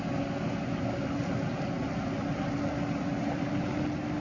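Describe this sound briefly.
Volvo FH700 road train's 16-litre six-cylinder diesel pulling a heavily loaded multi-trailer rig past.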